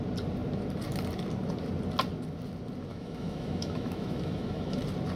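A person chewing a mouthful of tortilla wrap with her mouth closed: scattered soft wet mouth clicks, with one sharp click about two seconds in.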